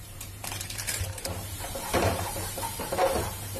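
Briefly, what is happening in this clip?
A wooden spatula stirring and scraping a thick spice masala around a nonstick frying pan, with the masala sizzling in oil as it fries.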